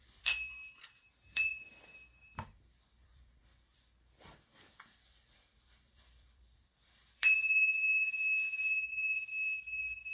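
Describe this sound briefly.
Tingsha cymbals struck together.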